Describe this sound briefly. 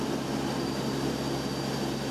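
Steady drone of an LC-130 Hercules's turboprop engines and propellers, with a constant high whine above the low hum.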